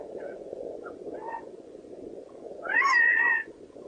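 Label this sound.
quail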